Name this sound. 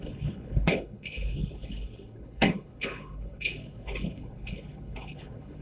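wok and ladle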